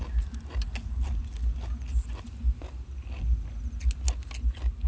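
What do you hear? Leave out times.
A person chewing a mouthful of spicy golden apple snail salad with vegetables, close to the microphone: continuous crunching with many sharp, crisp cracks over low, pulsing jaw thuds.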